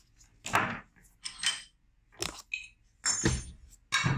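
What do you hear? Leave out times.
About a dozen sharp metal knocks and clunks, irregularly spaced, as the rusted action of a Martini-Henry rifle is taken apart on the bench, with a punch worked inside the receiver and parts knocked loose.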